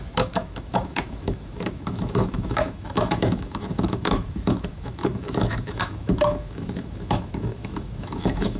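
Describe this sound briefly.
Plastic Rainbow Loom hook clicking and tapping against the loom's plastic pegs as rubber bands are hooked and looped up: many small, irregular clicks.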